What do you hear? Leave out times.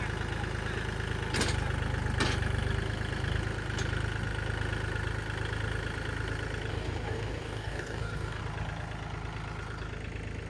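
Kubota L4018 tractor's three-cylinder diesel engine running as the tractor drives off.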